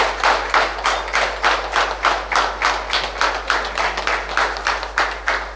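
A small group of people clapping their hands in a steady rhythm, about four claps a second.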